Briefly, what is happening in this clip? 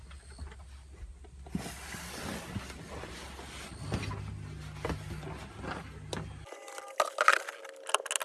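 Light knocks and clicks of hands working at a bolted inspection lid in a kei truck's steel bed floor.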